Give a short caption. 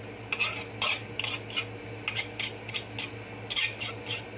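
Fork clicking and scraping against a mixing bowl in quick, irregular taps as cold margarine is cut into flour for pie crust.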